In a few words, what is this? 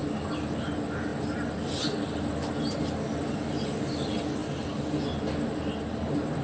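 ambient noise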